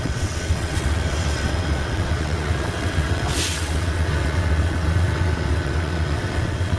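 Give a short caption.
Union Pacific diesel freight train rumbling past at close range with its cars rolling.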